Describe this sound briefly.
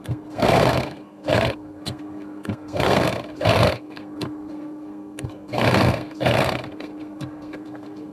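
Sewing machine stitching in short spurts as a patch is sewn down along its edges.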